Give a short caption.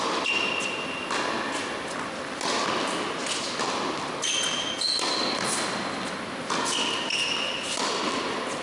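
Tennis rally on an indoor hard court: repeated sharp pops of racquets striking the ball and the ball bouncing, echoing in a large hall, with short high-pitched squeaks of sneakers on the court.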